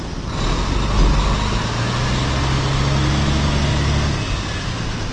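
Semi truck's diesel engine pulling as the rig creeps forward, its steady low note fading out about three-quarters of the way through as the truck stops. A sharp knock comes right at the start and another near the end.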